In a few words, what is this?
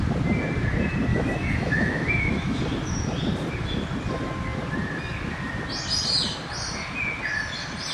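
bird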